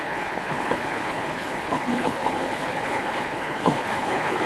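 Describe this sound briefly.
Steady electrical hum with several fixed tones over hiss, the noise floor of an old VHS camcorder recording, with a few faint clicks and knocks.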